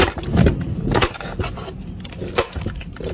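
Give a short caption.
Knife slicing bitter gourd on a wooden cutting board.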